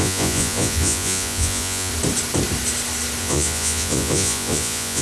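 Dry-erase marker writing on a whiteboard: a quiet run of short, irregular strokes as a line of words is written.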